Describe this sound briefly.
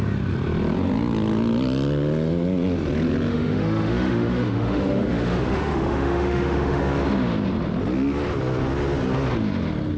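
Cannondale ATV's single-cylinder four-stroke engine being ridden hard, revving up and dropping back over and over as the throttle opens and closes through the gears.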